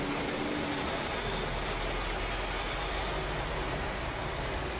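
Tractor-trailer truck's engine running with a low steady rumble under a steady hiss of heavy rain and water, heard from inside the cab while driving on a flooded road.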